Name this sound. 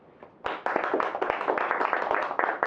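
audience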